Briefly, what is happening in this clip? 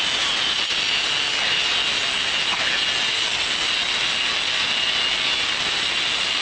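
Handheld electric cutter running at full speed, its blade cutting through a bamboo pole. The motor's high whine sags slightly under load and holds steady.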